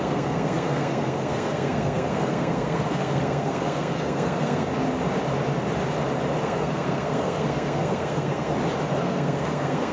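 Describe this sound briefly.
Freight train of white silo wagons hauled by two Class 185 electric locomotives passing through a station.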